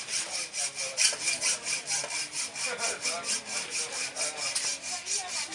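Hand hacksaw cutting with quick, even back-and-forth strokes, about four a second.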